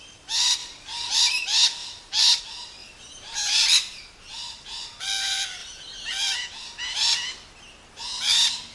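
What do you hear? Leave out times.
Rainbow lorikeets screeching: short, harsh, high calls repeated in quick clusters, with brief pauses between them.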